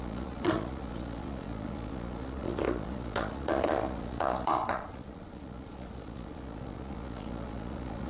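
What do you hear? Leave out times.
Steel seal-carving knife cutting into a stone seal: short scratchy scraping strokes in small clusters with pauses between.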